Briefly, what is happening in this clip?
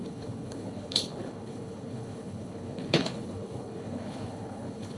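A few sharp, small clicks and taps of plastic parts being handled while the light-show sensor's flex cable is worked loose from a JBL Pulse 2 speaker, over a faint steady hum.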